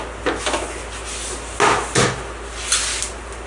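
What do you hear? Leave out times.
A few knocks and clatters of kitchen things being handled: a plastic spice box closed and set aside, spoon and utensils knocking.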